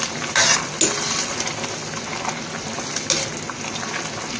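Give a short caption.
Metal ladle stirring a wok of simmering broth.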